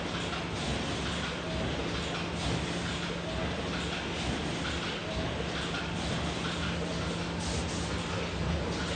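Stitched-brochure finishing line running: a Theisen & Bonitz TB flex S 204 automatic collator feeding a palamides gamma502pro. It makes a steady mechanical clatter over a constant hum, with a cycle that repeats about every two seconds.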